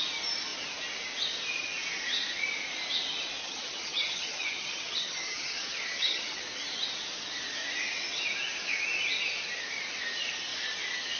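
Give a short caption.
Birds chirping and calling over a steady hiss, in many short, repeated notes.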